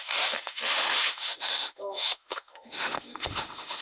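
Handling noise from the phone filming: rubbing and rustling on its microphone while it is moved and repositioned, then two sharp knocks a little after three seconds in.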